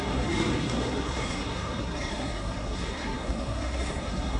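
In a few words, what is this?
diesel locomotive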